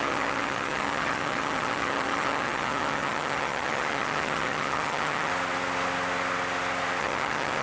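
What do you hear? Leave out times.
A small engine runs steadily throughout.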